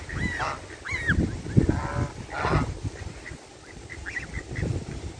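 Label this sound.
goose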